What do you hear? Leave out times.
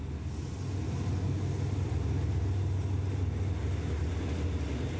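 A freight train running through a station.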